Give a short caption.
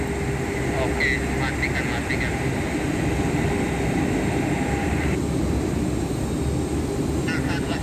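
Steady, loud industrial machinery rumble with a constant hum, with a few brief faint high-pitched squeals or distant voices over it.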